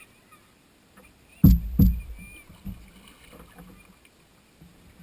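Two dull knocks on a canoe's hull about one and a half seconds in, close together, then a softer one about a second later, picked up by a GoPro suction-cupped to the canoe.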